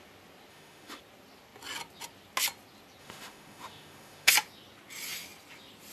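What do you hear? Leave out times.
A flat tool scraping along a cast plaster frame moulding in several short, irregularly spaced strokes.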